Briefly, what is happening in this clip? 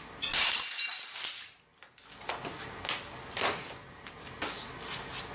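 A string of sharp knocks and clatters, like objects hitting a hard floor.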